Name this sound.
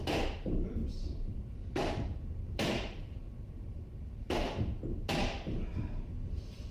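sword strikes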